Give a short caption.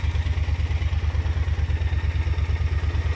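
Triumph Thunderbird 1600's parallel-twin engine idling steadily.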